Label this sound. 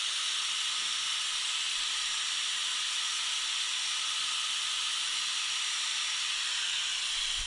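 angle grinder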